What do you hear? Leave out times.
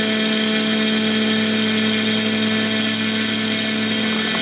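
CNC mill's end mill cutting a Stone Hopea burl wood ring blank: a steady machine whine made of many held tones over a hiss.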